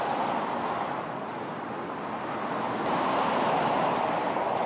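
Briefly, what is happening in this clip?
Steady rush of road traffic passing, swelling and fading as vehicles go by.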